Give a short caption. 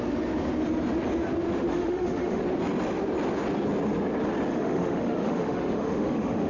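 Inside a moving metro train car: continuous running and rail noise.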